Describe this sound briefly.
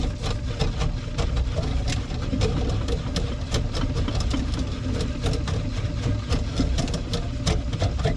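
Motor-driven drain-cleaning machine running, its spinning cable rattling and clicking in the kitchen sink drain line.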